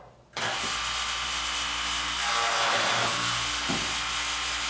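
GANNOMAT DB21 multi-spindle dowel boring machine starting abruptly about half a second in and running steadily with a low hum, its drill spindles face-boring a wooden cabinet side panel. The noise grows a little louder around the middle.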